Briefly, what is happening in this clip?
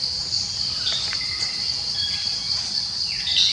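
Insects trilling in a steady, high-pitched drone.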